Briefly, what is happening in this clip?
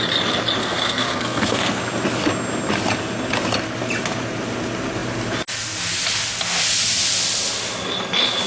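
Automatic jar labeling machine running: conveyor, feed screw and wipe-down brush motors make a steady mechanical clatter with many small clicks.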